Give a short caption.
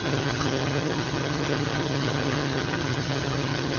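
Steady low hum with a hiss from a saltwater aquarium's pump and filter equipment, running evenly throughout.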